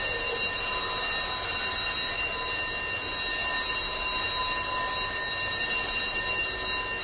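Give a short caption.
Electric school bell ringing.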